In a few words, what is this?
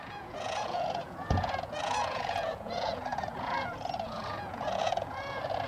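sandhill crane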